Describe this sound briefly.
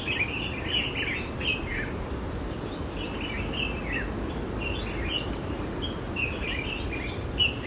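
A steady high-pitched insect drone, with birds chirping in quick clusters of short falling notes.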